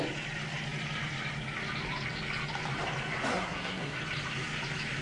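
Steady rushing noise with a low hum from a restaurant wok station: the gas wok burner and kitchen extraction running.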